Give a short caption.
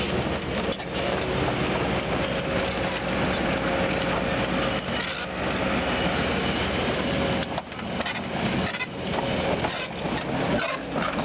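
Kobelco SK200 excavator travelling on its steel crawler tracks: the diesel engine runs steadily under load while the track plates clank over the rollers and idlers in irregular knocks.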